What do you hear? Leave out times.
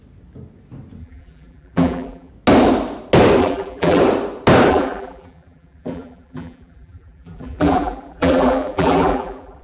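Wooden mallet striking a wooden-handled timber-framing chisel, chopping waste out of a bridle-joint slot in a four-by-four rafter.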